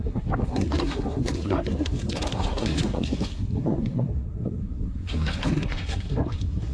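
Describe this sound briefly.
Strong wind buffeting the microphone aboard a fishing kayak, a steady low rumble throughout, with irregular clicks and rustles from a landing net, rod and fish being handled.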